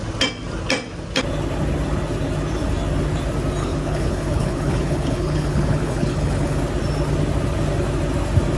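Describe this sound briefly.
A few sharp metallic knocks and clinks.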